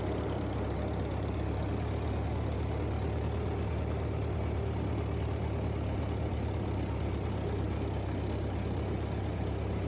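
Farmall B tractor's four-cylinder gasoline engine running steadily while it drives a Woods belly mower through grass, heard from the driver's seat. The sound is an even, deep drone with no change in pace.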